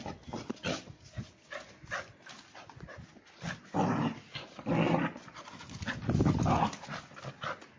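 A dog making low, throaty sounds close to the microphone: a few short grumbles of about half a second each, mostly in the middle, amid scattered light clicks and scuffs.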